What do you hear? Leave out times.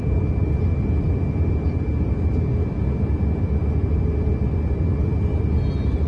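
Steady low cabin rumble inside an Airbus A321-131 on descent, the airflow and engine noise heard from a seat beside the wing.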